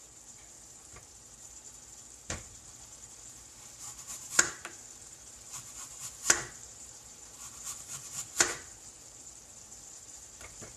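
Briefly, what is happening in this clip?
Ground beef frying in a skillet on an electric coil burner.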